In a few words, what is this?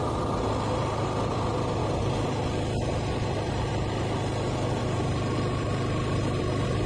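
motorcycle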